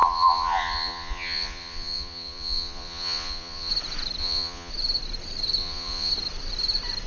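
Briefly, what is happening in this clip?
Night-time forest chorus of insects.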